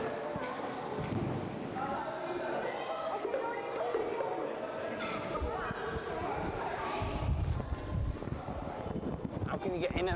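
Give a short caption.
Thuds of children's feet running and landing on a sports-hall floor and gym mats, with background chatter of children's voices.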